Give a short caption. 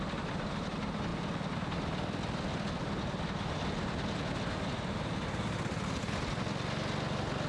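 Go-kart engine running at steady speed, heard on board the kart: a loud, constant drone that does not rise or fall.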